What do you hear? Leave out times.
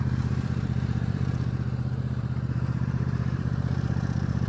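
Toro zero-turn riding mower's engine running steadily as the mower is driven slowly across the grass: a low, even engine note with a fast firing pulse.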